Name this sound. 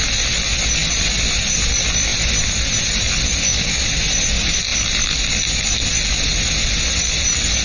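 bats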